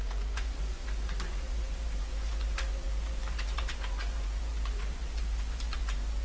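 Typing on a computer keyboard: irregular key clicks as a short line of text is entered, over a steady low hum.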